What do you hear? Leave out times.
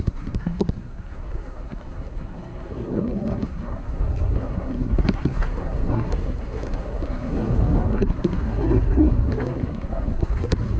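Wind buffeting a body-mounted camera's microphone during a fast ride down a dirt singletrack, a heavy rumble that rises and falls, with scattered knocks and rattles over rough ground.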